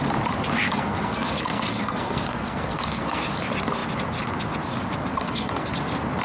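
One-wall handball rally: the small rubber ball smacks sharply and irregularly off hands, the concrete wall and the ground, with players' sneakers scuffing on the concrete.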